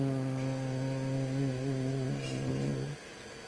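A man's voice chanting one long, steady low note, like a held mantra drone, that breaks off about three seconds in, leaving only a faint background.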